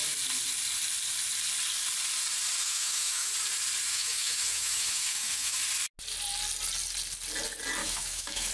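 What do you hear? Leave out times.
Hilsa fish steaks frying in hot oil in an iron karahi.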